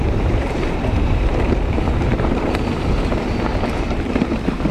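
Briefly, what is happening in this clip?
Wind buffeting a handlebar-mounted action camera's microphone during a fast mountain-bike descent, mixed with knobby tyres rolling over dry dirt and the bike rattling over bumps. The noise is steady and dense.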